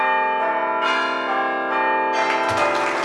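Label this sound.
church bell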